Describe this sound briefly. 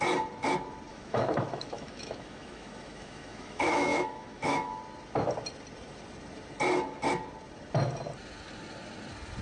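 Motorcycle brake shoes being worked one at a time on a belt-driven spindle machine.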